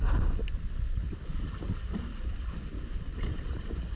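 Wind rumbling on the microphone over water sloshing around a small fishing boat, with a couple of small knocks in the first half second.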